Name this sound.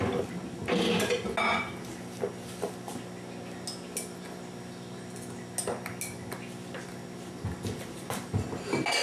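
dishes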